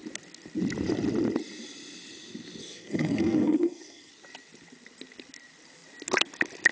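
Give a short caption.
Scuba diver breathing through a regulator underwater: repeated hissing inhalations alternating with bursts of gurgling exhaled bubbles, several breaths over the stretch.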